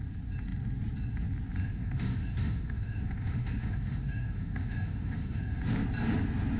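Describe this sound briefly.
A train sounding its multi-chime horn in the grade-crossing pattern, two long blasts, one short and one long, over the steady low rumble of the train running.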